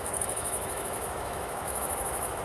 Horní Jiřetín, Czech Republic - Distant mine with grasshoppers
Overlooking the huge Zámek Jezeří brown coal (lignite mine). The sound of a desolated landscape on a warm summer day.